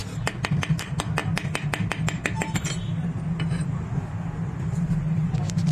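Quick run of light metal-on-metal taps, about seven a second for a couple of seconds, on a steel wrench with a freshly welded nut, over a steady low hum. A short hiss opens the run, and another comes about five and a half seconds in.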